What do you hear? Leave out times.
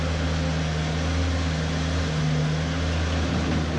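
Turkeys gobbling briefly.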